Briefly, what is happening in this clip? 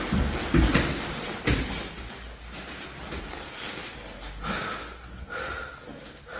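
Grappling on foam mats: bodies and heavy cotton gis shifting and rubbing, with scattered thumps of limbs and bodies on the mat.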